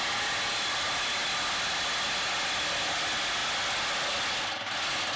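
Corded reciprocating saw cutting through the car's metal exhaust pipe: a loud, steady grinding buzz that starts just after the beginning, dips briefly about four and a half seconds in, and stops near the end.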